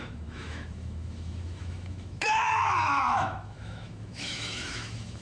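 A man's anguished, strained cry about two seconds in, falling in pitch, between ragged, heavy breaths.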